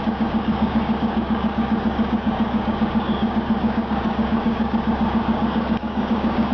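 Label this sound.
train engine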